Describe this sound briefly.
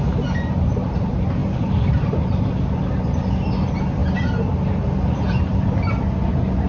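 Kawasaki Heavy Industries C151 MRT train heard from inside the carriage, running at speed: a steady rumble of wheels on rail with a steady hum.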